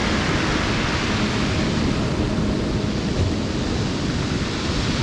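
Steady wash of ocean surf mixed with wind buffeting the microphone, an even rushing noise with no distinct breaks.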